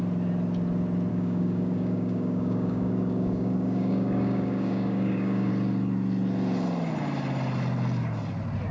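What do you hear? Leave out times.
Eight-cylinder Buick V8 of a McLean monowheel running at steady revs.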